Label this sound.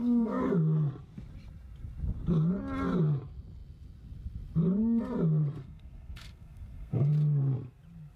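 lion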